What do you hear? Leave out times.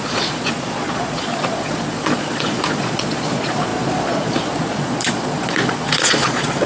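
A person eating close to the microphone.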